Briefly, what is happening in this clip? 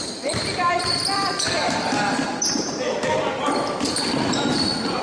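A basketball dribbling on a hardwood gym floor amid players' and spectators' indistinct shouting, echoing in a large gym.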